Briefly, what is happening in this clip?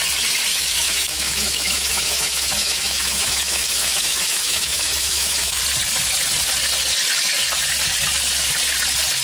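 Pastry rolls (briouat) frying in shallow hot oil in a frying pan: a steady, dense sizzle with crackling.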